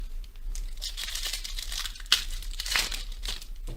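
Foil wrapper of a trading-card pack being torn open and crinkled, faint rustling from about a second in, with a sharp tick a little past halfway and a few more short crinkles.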